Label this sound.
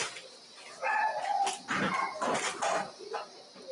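dog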